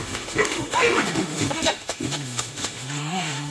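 Pigs grunting and squealing around a feeding bowl, with short irregular calls and clicks in the first half. About halfway in, a long, low, wavering call begins and holds.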